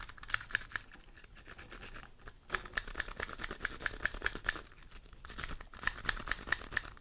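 Sawtooth rake scrubbed rapidly in and out of the keyway of a 14-pin dimple padlock held under tension: fast, dense metallic clicking and scraping of the pick over the pins, with a few brief pauses. The lock does not open.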